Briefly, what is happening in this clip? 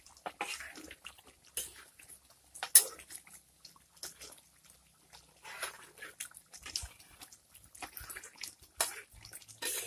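Thick chicken curry sauce bubbling in a wok over a wood fire: faint, irregular pops and spits.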